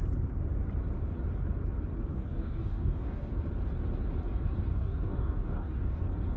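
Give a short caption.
Steady low rumble of an industrial harbour.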